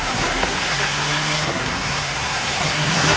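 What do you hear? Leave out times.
Large tracked horizontal grinder running under load, its engine holding a steady drone under a dense din of wood being ground as a loader bucket dumps split logs and brush into its hopper.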